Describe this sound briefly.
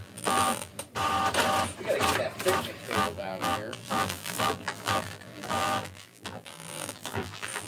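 A printer running.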